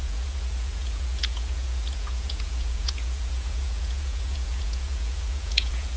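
Mouth sounds of a person eating a vanilla almond ice cream cone: scattered small wet clicks and crackles of licking and biting the ice cream, the clearest about one and a half, three and five and a half seconds in. A steady low hum runs underneath throughout and is the loudest thing.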